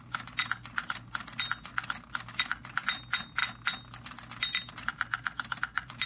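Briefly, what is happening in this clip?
Caveman drummer alarm clock toy going off: the motor-driven caveman figures tap their sticks rapidly on the toy's plastic drums, cymbal and log in quick clattering runs, with a steady low hum underneath.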